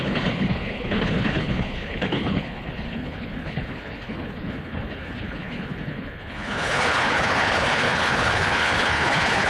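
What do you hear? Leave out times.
Wheels of a long JR Freight container train clacking over rail joints in a steady, even rhythm as the wagons roll past.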